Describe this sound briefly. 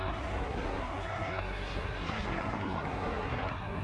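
An engine running steadily, its low hum held under a loud rush of wind on the microphone.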